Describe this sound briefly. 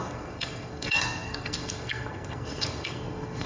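Metal spoons and chopsticks clinking and scraping against ceramic bowls and plates during a meal, in irregular scattered taps.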